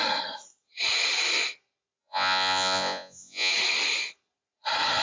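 A man breathing hard and fast, deep inhales alternating with forceful exhales, about one breath a second, five in all. It is a rapid breathwork exercise, each exhale pushed out by compressing the diaphragm.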